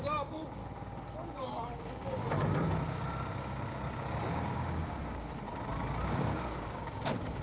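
Caterpillar wheel loader's diesel engine running steadily under load as it tows a derelict tank truck on a cable, with a louder surge about two and a half seconds in.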